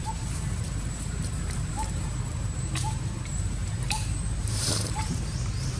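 Outdoor woodland ambience: a steady thin high-pitched tone over a low rumble, with short small chirps about once a second and a few scattered clicks and rustles.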